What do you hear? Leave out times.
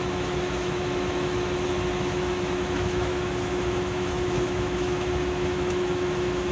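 Steady cabin noise of a Taipei Metro train in motion: a low running rumble under a constant hum holding several steady tones, with no announcements.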